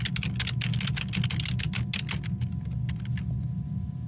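Typing on a computer keyboard: a fast run of keystrokes for about two and a half seconds, then a few scattered ones, over a steady low hum.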